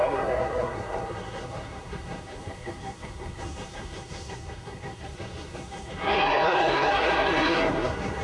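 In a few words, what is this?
train horn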